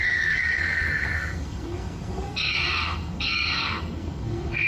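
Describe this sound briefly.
A series of high, bird-like calls: a long call sliding down in pitch.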